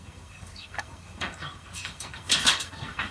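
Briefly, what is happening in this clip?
Short scrapes and clicks of grill hardware being handled and fitted by hand, a few separate times.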